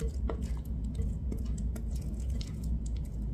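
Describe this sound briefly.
Pink silicone spatula stirring and scraping mascarpone in a glass bowl.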